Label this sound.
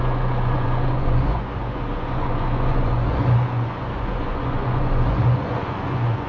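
bus engine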